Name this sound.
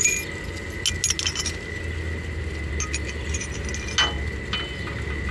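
metal hardware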